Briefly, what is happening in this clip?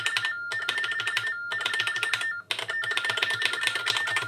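Minicom 5000 text telephone sending Baudot-code tones as letters are typed on its keyboard: a warbling beep that flips between two pitches, a 'bee-doo' for each letter. It runs almost continuously with a few short breaks, over the clicking of the plastic keys.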